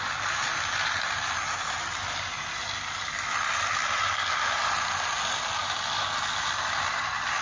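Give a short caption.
Motorised toy train running on a plastic track.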